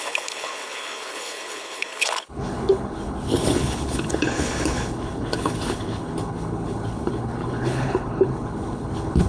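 Glass coffee carafe clinking and scraping as a rubber oil seal is pulled out of it and wiped in a paper shop towel, with a few sharp knocks of glass about nine and a half seconds in. A steady low rumble sits behind the handling from about two and a half seconds in.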